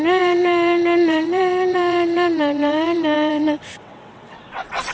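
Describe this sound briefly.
A boy humming a slow old Tamil tune in long held notes.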